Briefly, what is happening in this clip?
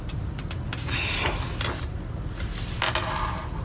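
Pages of a coloring book being turned and smoothed flat by hand: soft paper rustles and swishes with a few light clicks.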